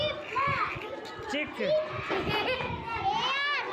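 Young children's voices calling out words, high-pitched with rising-and-falling pitch, with other children's voices in the background.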